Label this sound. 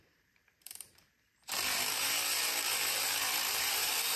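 power tool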